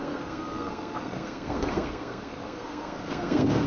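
A cat leaping onto a hanging curtain and clinging to it: a brief rustle and rattle of the curtain near the end, over a steady low room hum.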